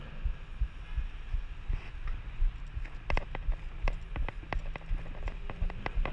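Wind buffeting the camera microphone with low rumble from a bicycle rolling over the road. About halfway through, a run of sharp clicks begins, roughly four or five a second.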